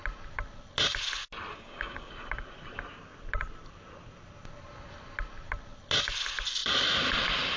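Shoulder-fired anti-aircraft missile being launched about six seconds in: two loud blasts in quick succession, then a long hissing rush as the rocket motor burns. Before it, scattered sharp clicks and one brief loud burst about a second in.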